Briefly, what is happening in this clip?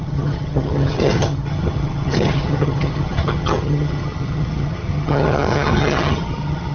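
A wire oven rack clinks and scrapes as it is slid into a small metal oven cabinet, and the oven door is swung shut.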